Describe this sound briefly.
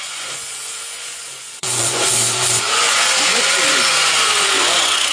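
Handheld angle grinder grinding a rusty steel transmission-adapter face flat, a continuous grinding noise whose pitch rises and sags as the load changes.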